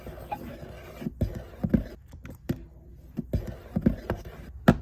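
Irregular small clicks, scrapes and knocks of plastic being handled: a sealed plastic vial being peeled open and emptied into a toy cauldron, then a plastic wand stirring in the cauldron's liquid and knocking against it.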